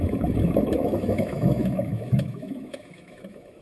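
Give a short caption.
A scuba diver's exhaled bubbles rushing out of the regulator underwater.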